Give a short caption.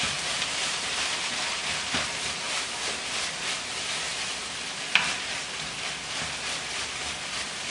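Fried rice with garlic and green onion sizzling in a nonstick wok while a plastic spatula stirs and scrapes it.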